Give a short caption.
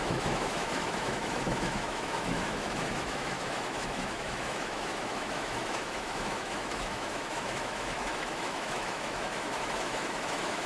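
Steady heavy rain, an even hiss of falling water.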